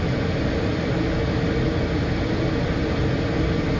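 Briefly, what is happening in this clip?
Piper Meridian's Pratt & Whitney PT6A turboprop running steadily while the aircraft taxis, heard from inside the cockpit as an even drone with a low hum.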